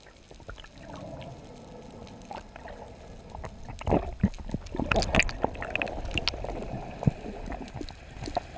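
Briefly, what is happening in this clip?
Underwater sound picked up by a diver's camera: a low rush and gurgle of moving water.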